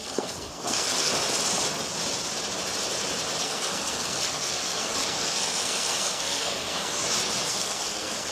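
A Keller UFO ground spinner firework. After a short fuse burn it hisses steadily for about seven seconds as it spins spraying silver sparks. Near the end it finishes in a burst of very loud crackling.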